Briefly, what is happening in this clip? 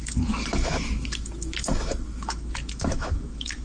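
Cooked meat being mashed and broken up in a pot with a utensil: faint, irregular wet squelches and small clicks.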